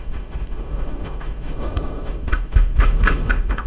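Paintbrush dabbing and scraping on a foam model viaduct, with light taps as the piece is handled. The sound is faint at first, then a quick cluster of clicks and taps comes between about two and a half and three and a half seconds in.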